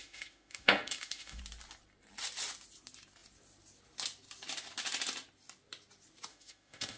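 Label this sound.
whisk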